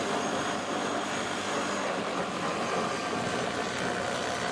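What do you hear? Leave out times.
Small motorbike engines running at steady riding speed, mixed with the rush of wind and tyres on gravel.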